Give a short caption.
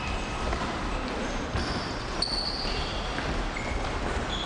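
Boxing shoes squeaking briefly and repeatedly on the ring canvas during sparring footwork, over a steady low rumble.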